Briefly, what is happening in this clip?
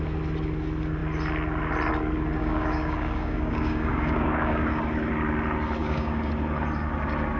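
A full-size propeller aeroplane flying overhead, its engine a steady drone.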